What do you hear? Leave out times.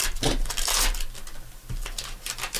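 Plastic wrapper of a Prizm FIFA World Cup trading-card pack crinkling and tearing as it is ripped open, in a string of short rustles.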